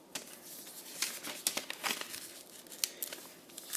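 A square of shiny origami paper being handled and creased: irregular crinkles, rustles and small crackles as the folds are pressed.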